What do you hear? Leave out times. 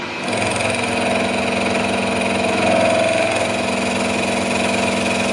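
Vertical milling machine taking a cut.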